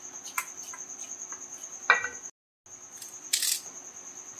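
Small knife cutting tomato and onion over a steel plate: a few light clicks of the blade and a short crisp scrape about three and a half seconds in. Crickets chirp steadily underneath with a fast, even pulse.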